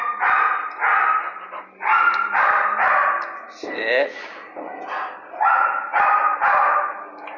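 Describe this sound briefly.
Dogs in shelter kennels barking in runs of several quick barks, with short pauses between runs.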